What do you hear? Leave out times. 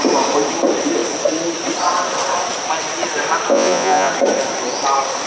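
Indistinct people's voices talking on and off, too faint to make out words, over a steady high-pitched tone in the background.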